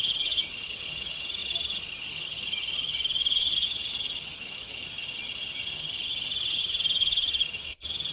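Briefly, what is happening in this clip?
Night chorus of evenly repeating high chirps from insects or frogs.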